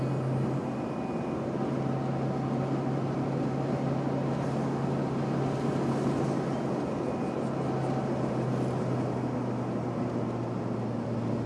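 Subaru Sambar Dias Classic kei van cruising at highway speed, heard from inside the cab: a steady engine drone over road and tyre noise. The drone drops away near the end.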